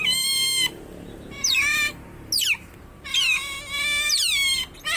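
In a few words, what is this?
otter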